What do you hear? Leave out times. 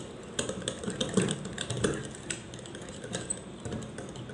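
Metal wire whisk beating eggs and sugar in a glass bowl: quick, irregular clicking and tapping of the wires against the glass.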